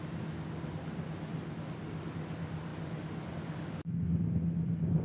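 Steady rushing hiss of the ship's wake and air with a low steady hum from the passenger ship KM Kelimutu running at sea. About four seconds in it cuts suddenly to louder, lower wind buffeting the microphone, the hum still under it.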